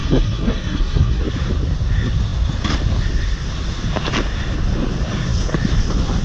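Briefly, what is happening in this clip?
Wind buffeting the microphone of a helmet-mounted camera while snowboarding, mixed with the scrape of the board sliding over snow.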